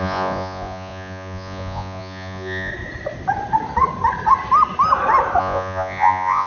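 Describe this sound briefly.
Young puppies, eyes just opening, whining and squeaking.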